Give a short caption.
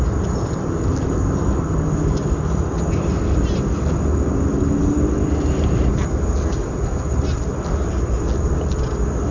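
Honey bees buzzing steadily on an open brood frame held close, a low hum, with a constant high-pitched insect trill behind it.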